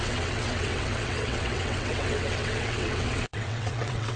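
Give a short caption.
Water trickling and running into a plastic shipping bag from a hose, over a steady low pump hum.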